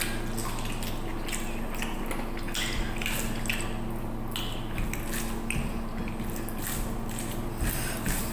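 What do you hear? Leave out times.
Close-up eating sounds of rice and curry eaten by hand: chewing and lip-smacking with wet squishes of fingers mixing rice on a plate, as many short irregular clicks. A steady low hum runs underneath.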